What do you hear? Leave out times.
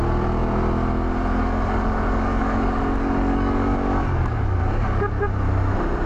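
BMW F 850 GS parallel-twin engine running on the road.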